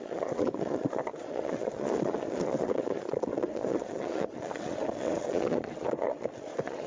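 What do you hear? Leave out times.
Gravel bike tyres rolling over loose gravel and fallen leaves, a continuous dense crunching and crackling, with wind buffeting the microphone.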